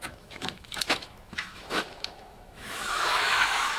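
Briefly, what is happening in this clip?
Light pencil scratches and taps on plywood as a line is marked.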